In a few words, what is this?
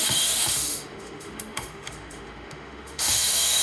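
cordless drill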